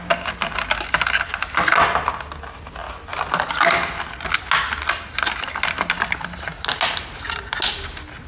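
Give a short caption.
Irregular clicking and crinkling of a thin clear plastic packaging tray being handled as earbuds and their cable are pulled out of it.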